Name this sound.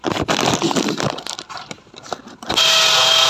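PVC panel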